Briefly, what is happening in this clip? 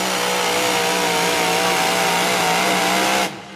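Super-modified four-wheel-drive pulling truck's engine at full throttle under load, its pitch climbing slowly as it drags the sled.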